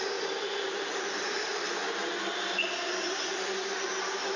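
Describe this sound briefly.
Go-karts racing around a track: a steady mechanical hum with faint high whines that rise and fall as karts pass.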